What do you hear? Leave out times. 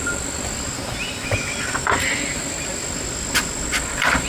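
Scattered sharp knocks and clacks of bamboo poles and split-bamboo roof tiles being handled.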